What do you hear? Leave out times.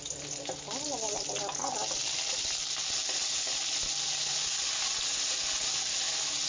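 Onion, garlic and sliced carrots sizzling in hot oil in a wok, stirred with a metal spatula that clicks and scrapes against the pan.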